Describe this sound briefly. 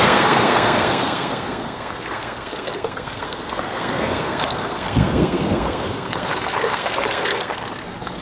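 Ocean surf breaking and washing up on the shore.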